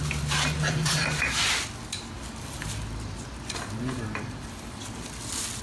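Hand-tightening a spin-on oil filter onto the engine: scattered sharp clicks and knocks of hands and the metal canister, the loudest about a second in, with brief rustling of a plastic bag. A low steady hum runs underneath and stops about a second in.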